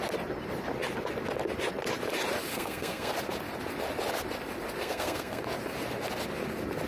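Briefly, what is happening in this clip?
Footsteps and handling noise from a handheld camera as its carrier walks, with scattered clicks and knocks.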